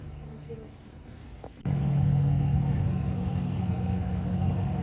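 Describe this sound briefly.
Steady high trilling of insects.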